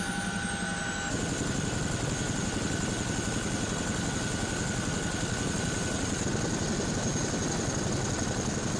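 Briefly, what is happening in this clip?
CH-47F Chinook helicopter's twin turboshaft engines and rotors running: a steady turbine whine over a heavy rush.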